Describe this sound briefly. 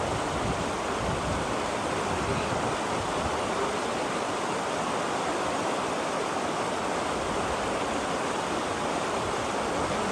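Shallow rocky river running in rapids over and between boulders: a steady, loud rush of water.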